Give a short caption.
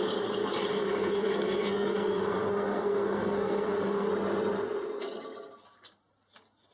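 Drilling machine running, its twist drill cutting into a steel block.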